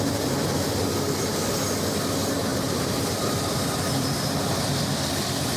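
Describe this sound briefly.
Diesel-hauled freight train passing close by.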